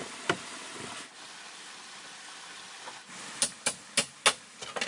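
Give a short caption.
Sharp knocks and strikes, some in quick runs of four to six, over a steady hiss of running water.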